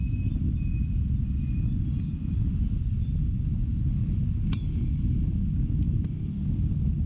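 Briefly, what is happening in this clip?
Steady low rumble of a car driving along a city street, heard from inside the car.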